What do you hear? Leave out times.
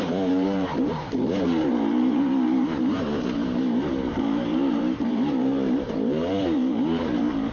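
Two-stroke enduro motorcycle engine being revved up and down again and again, the throttle opened and closed in short bursts, with a few short knocks in between.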